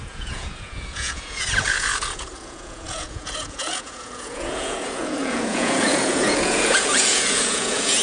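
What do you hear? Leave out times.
Radio-controlled Hobao VS2 buggy driving on asphalt, its tyres scrubbing and squealing as it turns and passes close.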